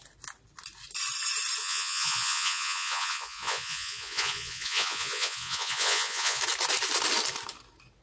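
Tiny beads pouring from a cut piping bag onto a glass dish: a dense, hissing patter of countless small ticks that starts about a second in, thins into looser ticking later on and stops suddenly just before the end. Before it, a few light clicks as the bag's tip is cut with scissors.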